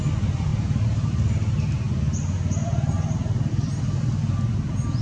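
Steady low rumble with short, high bird chirps every second or so, one rising near the end.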